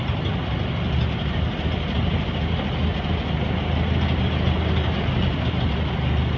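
1929 Ford Model AA truck's four-cylinder flathead engine idling steadily, freshly rebuilt.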